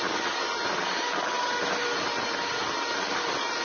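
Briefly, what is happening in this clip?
A couple of clicks.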